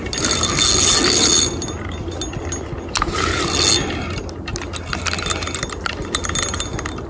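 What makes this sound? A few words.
fishing reel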